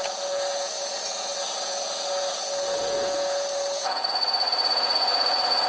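Disc sander running while the edge of a plywood part is pressed against the spinning abrasive disc, a steady motor hum with a rubbing grind of sanding. The tone shifts about four seconds in.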